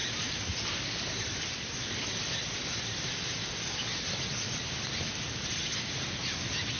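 Cave bats chittering: a steady hiss with faint, scattered high squeaks and ticks.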